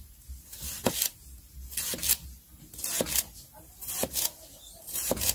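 Victorinox Trailmaster pocketknife blade slicing through the white stalk of a large green onion, five cuts about one a second, each a crisp crunch ending in a tap of the blade on the cutting board.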